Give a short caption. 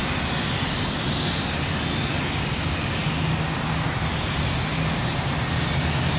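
Jet engines of taxiing airliners at low power.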